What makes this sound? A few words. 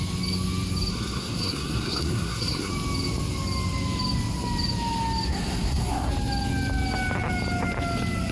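cricket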